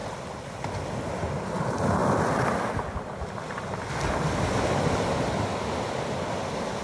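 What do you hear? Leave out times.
Small sea waves breaking and washing up a pebble beach.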